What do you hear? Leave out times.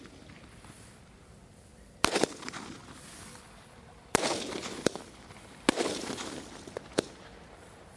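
12-shot aerial firework cake firing.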